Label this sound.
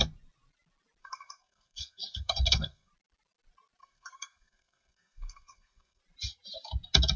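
computer keyboard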